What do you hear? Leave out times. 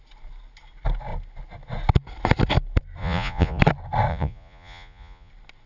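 Handling noise on the camera: three short thuds.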